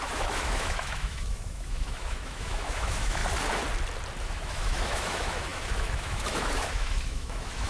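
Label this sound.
ocean waves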